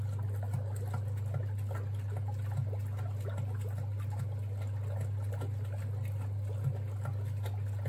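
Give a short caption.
1961 Hoover Keymatic 3224 front-loading washing machine washing: wet, sudsy laundry and water sloshing in the turning drum over the machine's steady low hum.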